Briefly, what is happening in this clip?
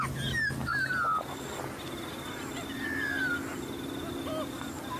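A flock of brolgas calling.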